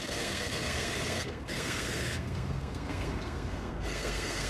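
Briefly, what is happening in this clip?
Aerosol can of carburettor cleaner spraying through its straw in three hissing bursts.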